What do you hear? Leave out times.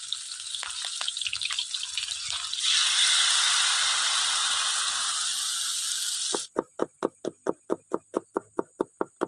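Battered takokak berries and leaves frying in hot oil in a wok: a steady sizzle with scattered crackles and pops.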